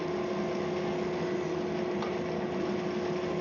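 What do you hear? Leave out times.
Cam grinder running with its wheel grinding a solid roller camshaft's lobe under flowing coolant: a steady machine hum over an even wash of coolant and grinding noise.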